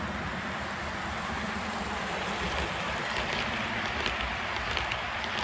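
HO scale model freight train rolling past on the track, a steady rumble from the locomotive and the long string of intermodal cars. Light clicking joins in from about halfway through.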